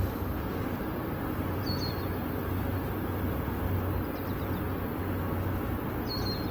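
Steady outdoor background noise, a constant rush with a low rumble under it, and a bird giving a short chirp twice, a few seconds apart.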